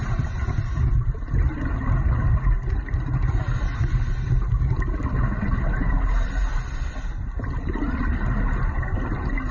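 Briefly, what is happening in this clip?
A scuba diver breathing through a regulator, heard underwater.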